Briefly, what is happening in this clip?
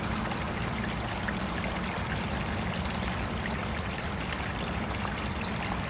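Water of an artificial backyard stream running steadily in a continuous trickle.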